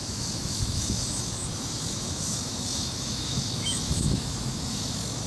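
Steady high-pitched chorus of insects that swells and fades slightly, over a low uneven rumble, with one brief faint note about three and a half seconds in.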